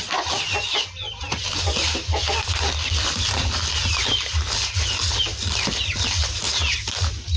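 A wooden spoon beating and scraping sugar and margarine in a plastic bowl, with quick repeated knocks, while chickens cluck and cheep with many short chirps.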